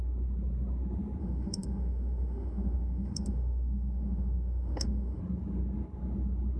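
Computer mouse clicking: single clicks about one and a half, three and four and a half seconds in, and a quick double click near the end, over a steady low hum.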